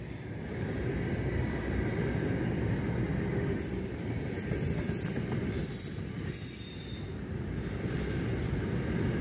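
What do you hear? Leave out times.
Freight train of covered hopper cars rolling past close by, a steady loud rumble of wheels on rail.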